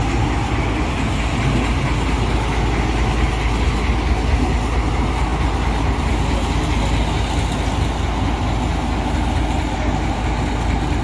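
TU2 narrow-gauge diesel-electric locomotive running steadily, a deep engine sound, as it moves slowly away along the track.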